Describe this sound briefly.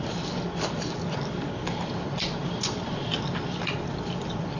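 A person chewing broiled lobster tail and shrimp, with scattered sharp wet clicks and smacks.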